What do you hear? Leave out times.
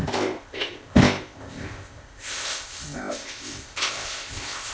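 Rummaging through storage: scattered knocks and clatters.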